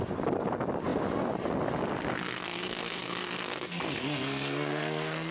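Mitsubishi Lancer Evolution rally car's turbocharged four-cylinder engine at speed on a gravel stage. A rushing noise covers the first part, then the engine note comes through clearly, dips with a gear change about four seconds in, and climbs steadily as the car accelerates.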